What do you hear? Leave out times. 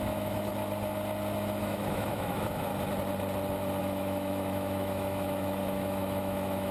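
Suzuki GSX-R sport bike's inline-four engine cruising steadily at low revs in sixth gear, heard from on board.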